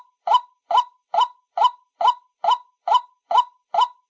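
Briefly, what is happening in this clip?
White-breasted waterhen calling.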